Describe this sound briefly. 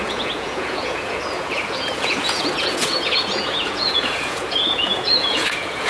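Small birds chirping and singing in the trees over a steady outdoor hiss, with a few sharp knocks.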